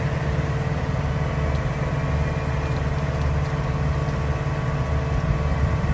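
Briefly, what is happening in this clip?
Steady low hum from a DC fast-charging station, its power and cooling equipment running while a car is still charging.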